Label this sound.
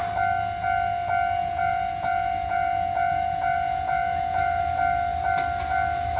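train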